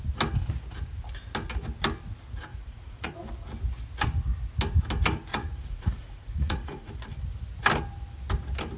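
11/16 wrench clicking against a transmission cooler line's threaded fitting as it is tightened into a new radiator, a little at a time: irregular light metal clicks as the wrench is moved on and off the nut, the loudest about seven and a half seconds in.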